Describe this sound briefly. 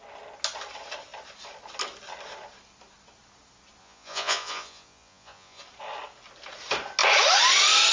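Cordless brushless DeWalt sliding compound miter saw cutting a miter in a wood board. After a few light knocks of the board being set in place.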